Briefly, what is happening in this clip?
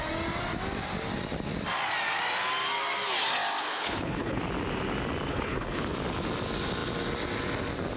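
Drag cars launching and accelerating hard.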